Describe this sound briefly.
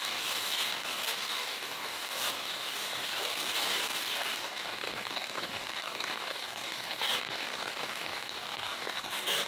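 Steady rain falling.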